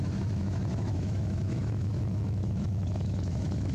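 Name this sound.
motor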